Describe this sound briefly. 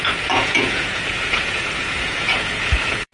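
Maggi instant noodles bubbling in boiling water in a metal pot: a steady hiss, with scattered sharp clicks and taps of a utensil stirring against the pot. The sound breaks off suddenly a few times.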